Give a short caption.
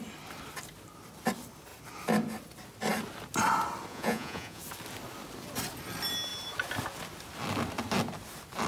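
Scattered light clicks, rubs and knocks of hands and a tool fitting a metal access hatch onto a snowmobile's belly pan.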